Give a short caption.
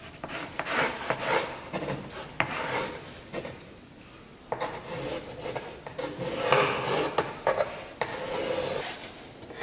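Pencil scratching across plywood in runs of short strokes with pauses between, sketching an outline on the board; a few sharper ticks come just after the midpoint.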